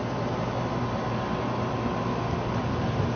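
Steady outdoor background hum and hiss, with a faint, fast, even ticking high up.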